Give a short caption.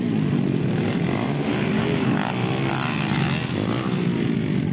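Several underbone motorcycles racing on a dirt motocross track, their engines revving up and down as the riders work the throttles.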